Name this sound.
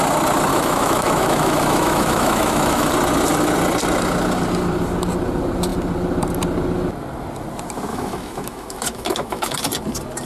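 engine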